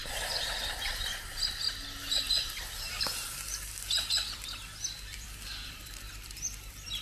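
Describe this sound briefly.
Birds chirping and calling over steady outdoor background noise.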